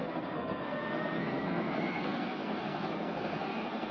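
Aircraft engine noise: a steady rushing drone with a high whine that rises slightly in pitch between about one and two and a half seconds in.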